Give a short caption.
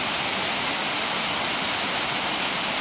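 Steady rush of water falling at a river waterfall.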